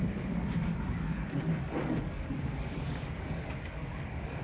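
Interior of an electric commuter train running slowly along a station platform: a steady low rumble of wheels on rail and running gear, with a few faint knocks, easing slightly as it goes.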